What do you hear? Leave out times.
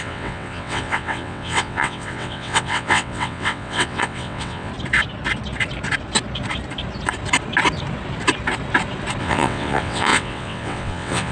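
Kitchen knife chopping Chinese sausage on a wooden chopping board.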